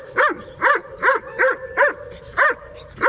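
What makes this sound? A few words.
dog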